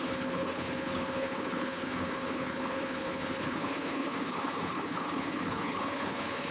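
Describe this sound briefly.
Komatsu PC200-8MO excavator's diesel engine running steadily while its blow-by (crankcase) pressure is read on a water U-tube manometer.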